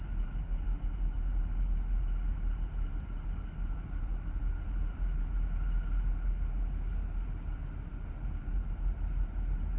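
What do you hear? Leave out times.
Boat engine running steadily, a loud low rumble with a steady whine over it, mixed with the rush of water.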